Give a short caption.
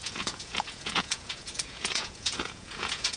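Plastic packet of croutons crinkling and rustling, with many scattered sharp clicks.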